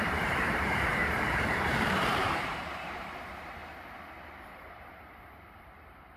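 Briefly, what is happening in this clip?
Amtrak Acela Express high-speed electric trainset passing close by at speed.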